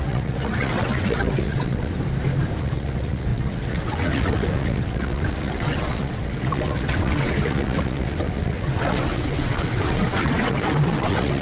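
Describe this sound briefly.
Seawater sloshing and lapping against breakwater rocks, with wind buffeting the microphone and a steady low drone underneath.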